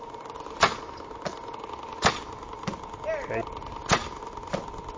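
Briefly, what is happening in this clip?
Jugs football throwing machine running, its two spinning wheels giving a steady whine.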